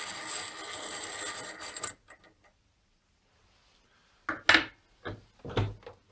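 A cog of a Maillard freewheel being unscrewed by hand, its threads scraping steadily for about two seconds. Later come a few short metallic clinks as the loose cog is handled, the loudest about four seconds in.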